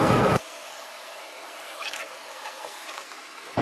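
People talking, cut off suddenly less than a second in. About three seconds of faint, thin background with distant voices follow, then talking starts again just before the end.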